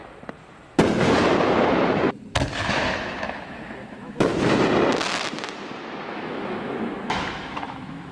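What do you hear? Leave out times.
A 24-shot fireworks cake firing its shells.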